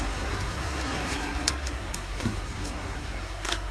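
Steady low rumble of an idling coach-bus engine heard from inside the cabin, with a few faint clicks and knocks.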